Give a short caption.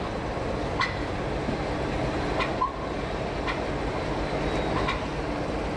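Class 09 diesel shunter's engine running steadily.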